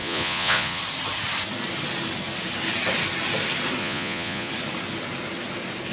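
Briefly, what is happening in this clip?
Chopped onion, carrot, potato and green peas sizzling in oil in a pan as they are stirred, a steady frying hiss with a few faint scrapes.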